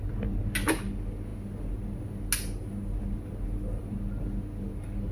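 A vinyl record being handled and set onto a portable suitcase turntable's platter: two sharp clicks, about a second in and again about two and a half seconds in, over a steady low hum.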